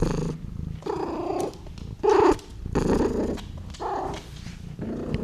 Sound effects > Animals
Cat purring and walking on parquet flooring. Gata ronroneando y caminado por encima de parquet.
purr, pet